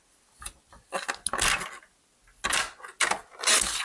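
Clicks and taps of paper being lined up on a plastic paper trimmer, with a short paper rustle between them; the sharpest clicks come near three seconds in and again just before the end.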